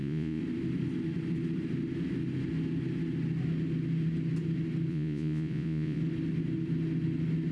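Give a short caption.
Cabin noise of a Boeing 787-8 taxiing, its GEnx engines at low taxi power: a steady hum made of several held tones over an even hiss.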